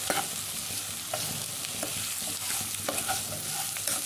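Okra and onions with masala sizzling as they fry in a pan, stirred with a spatula that knocks and scrapes against the pan about once a second over a steady frying hiss.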